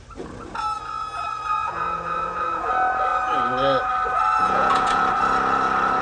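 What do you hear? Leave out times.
The Honkpipe, a novelty pipe-and-tubing contraption, sounding. First come short separate honks.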